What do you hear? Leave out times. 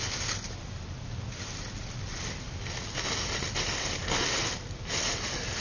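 Thin plastic shopping bag crinkling and rustling in irregular bouts as a cat licks it and pushes its head around inside it.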